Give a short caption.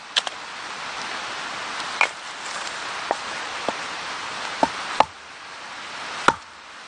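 Small hatchet splitting kindling from a short piece of wood on a log chopping block: about twenty sharp chopping knocks at an uneven pace, some in quick pairs, over a steady hiss.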